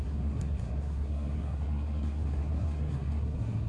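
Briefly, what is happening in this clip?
Yutong ZK6126HG city bus heard from inside the passenger cabin while under way: a steady low engine drone with road and tyre noise.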